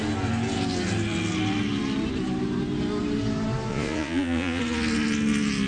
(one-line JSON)
{"title": "Donington Park Circuit, Derby, United Kingdom - British Motorcycle Grand Prix 2003 ... moto grandprix ...", "date": "2003-07-11 10:20:00", "description": "British Motorcycle Grand Prix 2003 ... Practice part two ... 990s and two strokes ... one point stereo mic to minidisk ...", "latitude": "52.83", "longitude": "-1.38", "altitude": "94", "timezone": "Europe/London"}